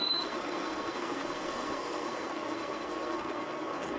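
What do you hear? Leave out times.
A pot of instant ramen noodles boiling on an induction hob, with a steady bubbling hiss and a faint steady hum.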